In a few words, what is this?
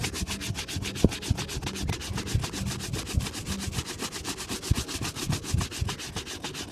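shoe brush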